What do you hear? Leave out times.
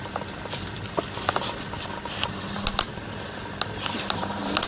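Scattered light taps and clicks of a kitten pouncing and pawing at a dangling toy on a bedspread.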